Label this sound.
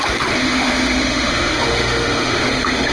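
water splash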